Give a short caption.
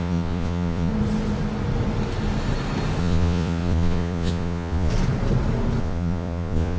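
Interior of a Keihan city bus standing at a stop: the engine idles with a steady low hum.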